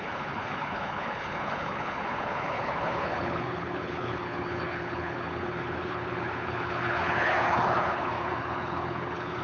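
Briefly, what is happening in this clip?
Tractor engines running while the RASCO MAXIMA crane mowers' HYDRA mowing heads cut grass.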